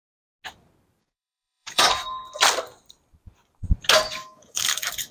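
Steel longsword blade clinking sharply three times, each clink with a short metallic ring. Near the end comes a brief rushing swish.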